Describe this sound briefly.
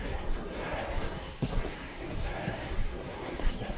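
Steady footsteps of a walker on a soft dirt woodland path, close to the microphone, with other people talking quietly in the background.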